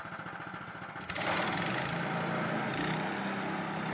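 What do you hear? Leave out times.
Engine of a Range Road RR5022 portable bandsaw mill idling.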